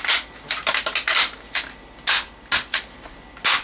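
About ten sharp metallic clicks and clacks, irregularly spaced, from a GSG-5 .22 rifle's action, trigger and magazine being worked by hand during a function test of a newly fitted lower.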